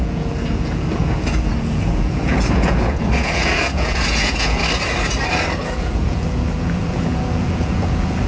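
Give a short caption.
Caterpillar 320D excavator's diesel engine running steadily under load with hydraulic whine, heard from inside the cab, as the bucket digs through sand and rock.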